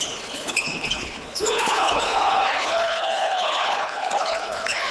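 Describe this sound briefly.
Badminton rallies on several courts in a large hall: rackets hitting shuttlecocks with many sharp clicks, and court shoes squeaking in short rising and falling chirps, over many voices echoing in the hall.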